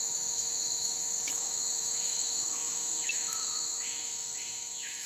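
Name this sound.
insects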